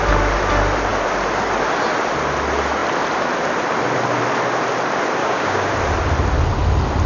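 Fast, shallow river water rushing over a rocky bed: a steady, even hiss, with a low rumble at the start that comes back about five and a half seconds in.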